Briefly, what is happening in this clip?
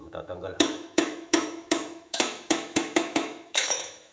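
Sharp clicks and taps of metal hand tools against the porcelain toilet base and its floor-bolt cap as the bolt is being freed: a few separate clicks.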